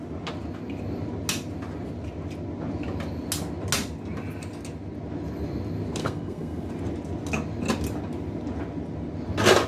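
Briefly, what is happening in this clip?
Pliers and loose metal parts clicking and clanking against a steel PC tower case as it is pulled apart.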